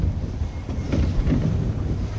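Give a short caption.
Heavy low rumbling noise on a body-worn camera's microphone, with scattered knocks and rustles from walking through brush.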